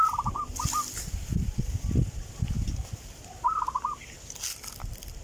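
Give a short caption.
A rail (tikling) calling.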